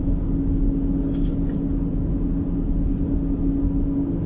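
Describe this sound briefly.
Steady in-cabin noise of a car driving at road speed: tyre and engine noise with a low, even hum that stays constant throughout.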